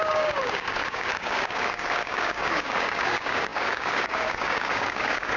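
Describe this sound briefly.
Sustained audience applause, many hands clapping steadily after an orchestra performance, with voices calling out here and there through it.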